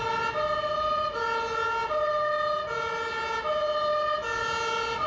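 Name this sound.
siren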